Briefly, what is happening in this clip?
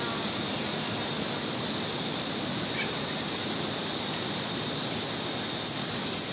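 Cicada calling.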